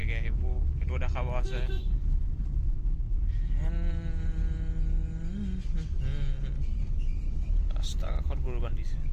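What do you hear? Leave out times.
Steady low in-cabin rumble of a Maruti Suzuki Alto 800 on the move, road and engine noise, over which a man talks.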